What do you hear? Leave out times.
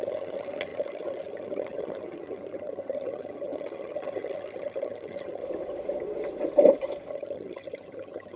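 Muffled underwater sound heard through a submerged camera in a swimming pool: steady churning water noise from swimmers and their fins.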